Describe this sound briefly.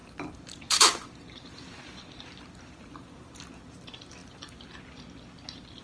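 People slurping and chewing ramen noodles: a few short, sharp slurps.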